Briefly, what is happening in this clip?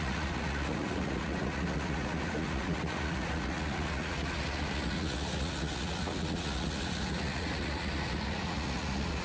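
Triple 557 ci big-block Chevy V8 engines of a Fountain powerboat running steadily, a loud, even rumble with no revving.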